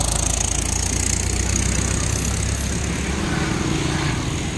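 Running machinery: a steady low rumble that thins about three seconds in.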